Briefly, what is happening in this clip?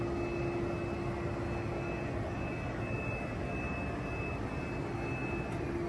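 SDA-1300 relief sanding machine running: its rotating sanding drums work MDF door fronts.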